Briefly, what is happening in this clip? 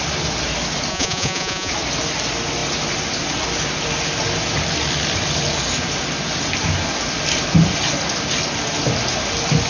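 Kitchen knife cutting along a conger eel on a wooden cutting board: scattered scrapes and knocks as the blade slides and taps the wood.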